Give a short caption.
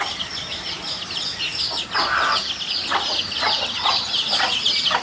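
A flock of two-day-old chicks peeping without pause in rapid, high-pitched cheeps, with a hen's short clucks now and then.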